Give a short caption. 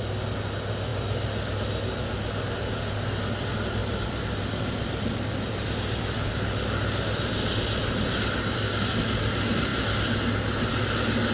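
Passenger train pulling out of a station behind an EMD WDP4D diesel locomotive, heard from an ICF coach. The running noise grows steadily louder as the train picks up speed, over a low steady hum.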